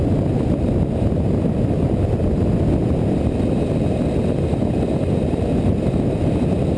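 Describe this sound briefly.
Onboard sound of a Porsche GT3 at track speed.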